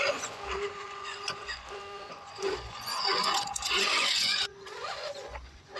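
Small electric motor and gears of an RC crawler, a WPL C24 pickup, whining in short runs as it crawls over dirt. It is loudest as it passes close about three to four seconds in, then cuts off suddenly.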